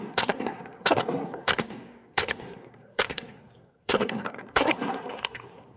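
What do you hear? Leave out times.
Snowpeak M40 bullpup PCP air rifle fired on semi-auto.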